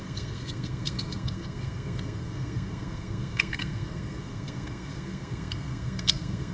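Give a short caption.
A steady low rumble runs throughout. Over it come metal clicks and clinks from steel transmission clutch-pack parts being handled on a wooden bench.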